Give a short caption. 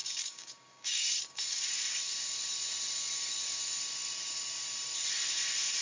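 Fermentation airlock on a carboy of imperial stout, clogged with krausen foam, fizzing and crackling as CO2 forces through the foam: fermentation so vigorous that foam has filled the airlock and threatens to blow it off.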